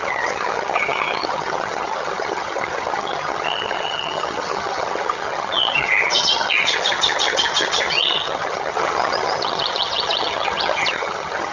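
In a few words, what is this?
stream and birds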